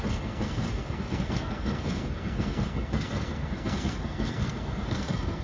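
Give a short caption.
Freight train of open-top wagons passing close by.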